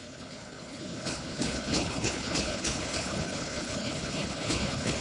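Onion fritters (peyaju) deep-frying in a wide wok of oil, a steady sizzle, with a series of sharp clicks about a second in and a few more near the end.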